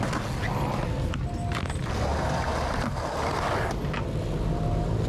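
Skateboard wheels rolling on concrete with a steady rumble, broken by several sharp clacks of the board against the ground as a flatground trick is tried.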